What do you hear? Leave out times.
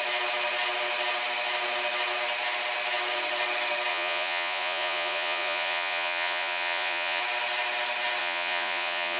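Milling machine end mill cutting metal as it mills down the bosses on a small door part: a steady cutting hiss with the steady tones of the running spindle under it.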